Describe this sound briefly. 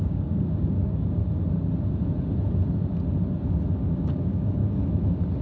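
Airliner's jet engines heard inside the passenger cabin during the climb after takeoff: a loud, steady low rumble with a few faint steady tones above it.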